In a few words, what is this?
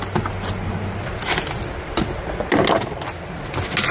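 duct tape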